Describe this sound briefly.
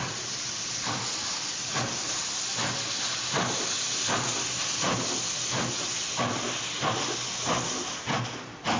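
SY class 2-8-2 steam locomotive working hard under load.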